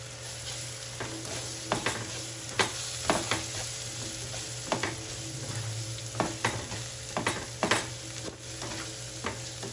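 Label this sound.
frying food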